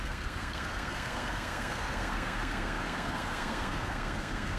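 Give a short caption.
Street traffic: cars driving past on a wet road.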